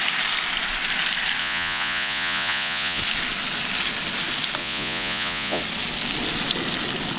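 Melted butter and oil sizzling in a hot pan: a steady frying hiss with faint scattered crackles.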